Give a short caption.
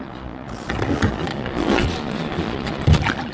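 Scattered knocks and clicks of hands and gear handled against a plastic fishing kayak.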